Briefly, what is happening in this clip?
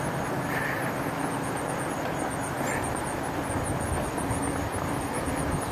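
Insects chirping in a steady, rapid, high-pitched pulse, over a faint low hum.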